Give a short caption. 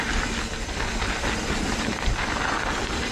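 Mountain bike riding fast down loose, rocky dirt singletrack: a steady rushing hiss of the tyres rolling over the dirt and air over the microphone, with a few sharp knocks and rattles from the bike.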